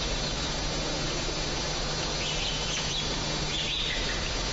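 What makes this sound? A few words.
bird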